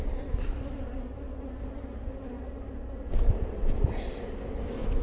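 Honeybees buzzing around an opened hive, a steady drone throughout. About three and a half seconds in, suit fabric brushes against the microphone for about a second.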